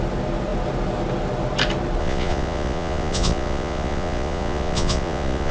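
Scattered clicks of a computer mouse and keyboard, some in quick pairs, as the knife tool is used in 3D modelling software. A faint steady low hum runs underneath.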